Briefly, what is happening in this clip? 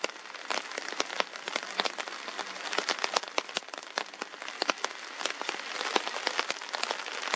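Steady rain falling, with many sharp drop hits close by.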